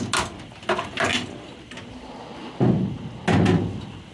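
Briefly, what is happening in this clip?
Parts being pulled out of a gas furnace's sheet-metal cabinet by hand: a string of irregular knocks, clanks and rattles of metal against metal.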